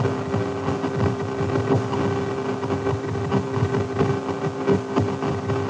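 Audio Doppler return from the AN/TPS-25 ground surveillance radar's loudspeaker: faint, irregular crackling and clicks over a steady hum. It is the background noise of wind-moved vegetation such as branches and tall grass, not a moving target.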